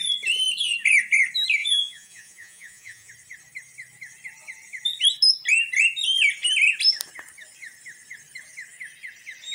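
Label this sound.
bird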